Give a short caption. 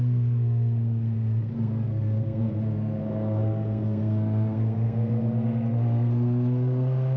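Mazda Miata race car's four-cylinder engine heard from inside the cockpit under racing load. The engine note climbs and falls again and again with throttle and gear changes.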